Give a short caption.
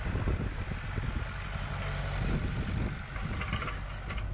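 Massey Ferguson 390 tractor pulling disc harrows, its diesel engine running steadily.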